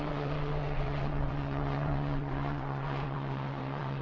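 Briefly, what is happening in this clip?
Pilatus PC-12's single Pratt & Whitney Canada PT6A-67B turboprop at take-off power as the aircraft climbs away after lift-off.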